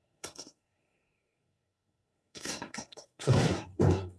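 A sharp click about half a second in, then a quick run of knocks and two heavy thumps: a cat bolting down wooden basement stairs.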